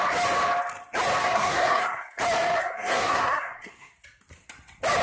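Belgian Malinois watchdog barking loudly at an intruder, in rapid volleys about a second long with short breaks between them. It eases off for about a second near the end, then starts again.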